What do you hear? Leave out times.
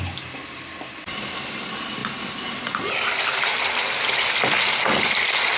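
Scattered knocks and clicks of firewood and cookware around a cast-iron wood-burning stove.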